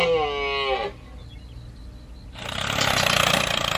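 A long, drawn-out animal call, its pitch arching up and then falling, ends about a second in. After a short lull with a low hum, a tractor engine sound starts about two and a half seconds in and runs steadily.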